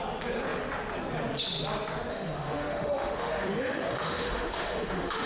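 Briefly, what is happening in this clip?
Table tennis balls clicking off bats and tables from several rallies at once, an irregular patter of sharp hits, with voices in the background.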